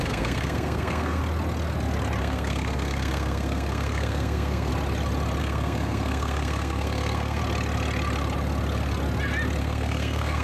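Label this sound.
aircraft engine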